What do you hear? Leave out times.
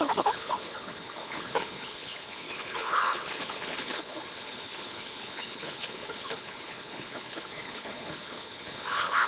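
Insects droning steadily at one high pitch, with a slight waver, while free-ranging chickens scratching in the dug soil give a few soft clucks now and then.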